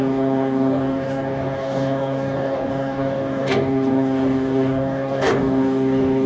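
Car ferry's machinery droning through the hull with several steady tones while the ship berths. The pitch of the drone shifts a little at the start and again at a sharp knock just past halfway, and a second knock comes about two seconds later.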